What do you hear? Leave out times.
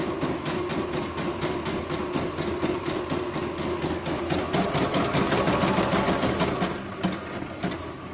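CNY computerized embroidery machine stitching, freshly fitted with a new needle-bar bracket.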